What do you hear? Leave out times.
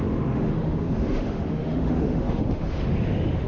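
Sea-Doo GTX 230 personal watercraft running under way, its three-cylinder Rotax engine humming beneath heavy wind noise on the microphone and rushing water.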